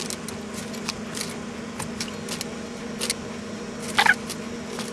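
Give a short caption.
Steel paper clips clinking as they are taken from a plastic tub and set into a floating aluminum foil boat: scattered light metallic clicks at irregular intervals, over a low steady hum.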